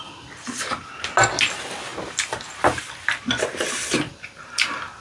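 Ladle clinking and scraping against a large pot and a ceramic bowl as tteokbokki is scooped out and served, heard as a series of short clinks and scrapes.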